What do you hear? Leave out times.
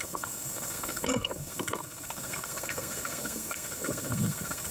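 Underwater ambience picked up by a camera in its housing.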